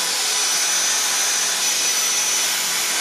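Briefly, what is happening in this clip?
Handheld electric die grinder with a carving bit running against wood, a steady high whine over grinding noise.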